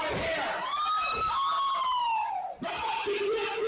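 Wrestling crowd shouting and cheering. One long drawn-out yell rises and falls in the middle, and a held shout follows near the end.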